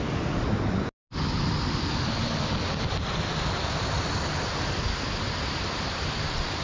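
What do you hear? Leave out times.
Waterfall: steady rushing of falling water.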